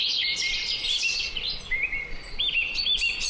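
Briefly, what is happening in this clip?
A dense chorus of many small birds chirping and twittering without pause.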